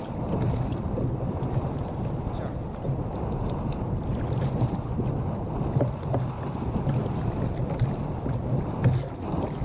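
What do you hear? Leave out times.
Wind buffeting the microphone in a steady low rumble, with choppy sea water lapping and slapping against a sit-on-top kayak's hull and a few short knocks scattered through.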